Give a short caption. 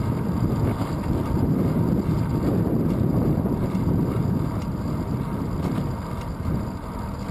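Wind buffeting and road rumble picked up by a handlebar-mounted GoPro Hero 2 on a moving bicycle.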